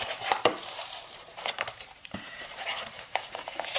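An empty milk carton (Tetra Pak) being worked open by hand along its top fold: faint crinkling of the coated cardboard with a few sharp clicks.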